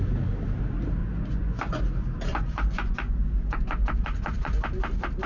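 Knife slicing an onion on a plastic cutting board: a few separate cuts, then quick, even strokes about five a second from a little past halfway.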